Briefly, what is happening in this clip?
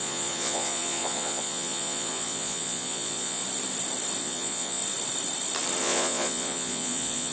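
Crickets trilling steadily in a high, unbroken tone.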